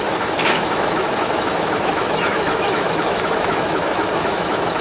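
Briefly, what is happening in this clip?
Heritage diesel multiple unit's engines running steadily at idle.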